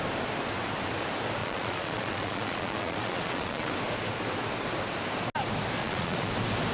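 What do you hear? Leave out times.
River in flood rushing and churning as white water, with floodwater pouring over a weir.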